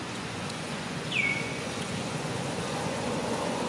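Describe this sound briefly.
Outdoor background noise.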